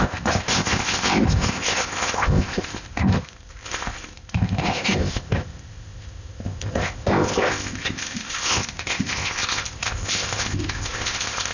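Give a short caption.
Camera packaging handled by hand.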